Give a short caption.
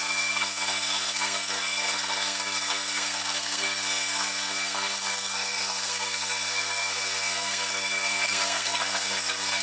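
Electric motor of a homemade wood lathe running at a steady hum as sandpaper rubs the spinning wooden lure blank.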